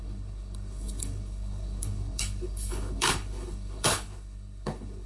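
Clicks of the plastic earbud charging case as the Noise Buds VS404 earbuds are set into it and the lid is snapped shut: a few faint clicks, then two sharp ones about two and a half and three and a half seconds in, over a steady low hum.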